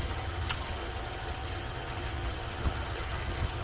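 Steady electrical background noise of the recording: a low hum with a high-pitched whine over it, and two faint clicks, about a second in and near the end.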